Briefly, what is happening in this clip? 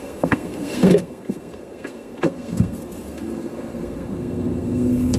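Cabin noise inside a Renault ZOE electric car on the move, with tyre and road noise building as it picks up speed.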